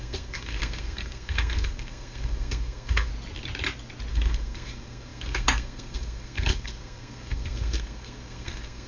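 Computer keyboard being typed on: irregular clicks of keystrokes, in short runs with pauses, over a faint steady low hum.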